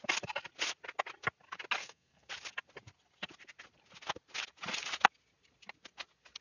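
Scattered light clicks, taps and rustles of stereo microscope parts being handled and fitted together, coming at an uneven pace.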